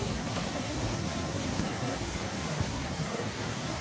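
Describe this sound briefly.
A river in flood rushing and churning over falls and rapids.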